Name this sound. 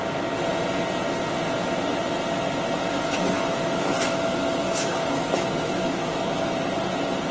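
machine hum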